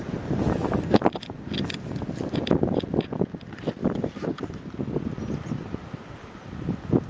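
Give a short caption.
Footsteps crunching and rustling through dry leaf litter and twigs, irregular and close, with wind buffeting the microphone.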